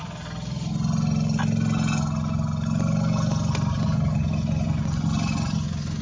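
Asian elephant giving one long low rumble, swelling about half a second in and fading out near the end.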